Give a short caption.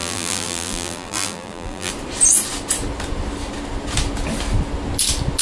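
Utility knife cutting the tape along the seam of a polystyrene foam case, with the foam squeaking and scraping in short, irregular strokes as the case is handled and turned.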